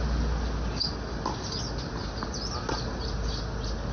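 Tennis rally: a racket strikes the ball sharply twice, about three seconds apart, with fainter pops of the ball bouncing and the far player's strokes in between. Birds chirp faintly in the background.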